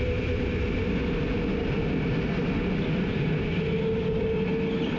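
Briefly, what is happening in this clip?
Go-kart engine running hard.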